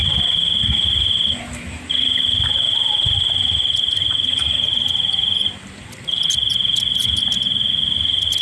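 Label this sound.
insect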